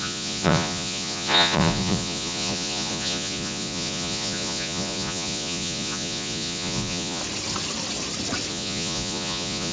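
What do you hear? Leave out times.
Pot of creamy soup simmering on the stove with a steady hiss, broken by a few sharp clinks of a metal wire whisk against the stainless pot.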